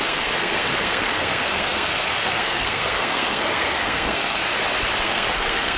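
Hovering helicopter's steady, loud noise, heard as a dense, unbroken hiss.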